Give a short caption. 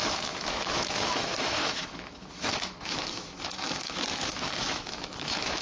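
Clear plastic bag crinkling and crackling as a folded baseball jersey is pulled out and handled.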